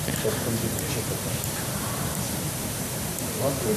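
Steady background hiss with several faint, short clicks scattered through it, like a computer mouse clicking as moves are played on an on-screen chessboard.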